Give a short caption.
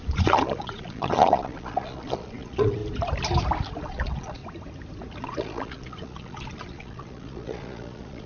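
Water sloshing and splashing as a person wades chest-deep through a pond, arms and body pushing through the water in irregular swishes.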